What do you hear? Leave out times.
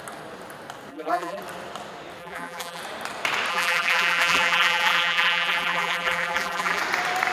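Table tennis ball clicking against paddles and the table during rallies, with voices in a large hall.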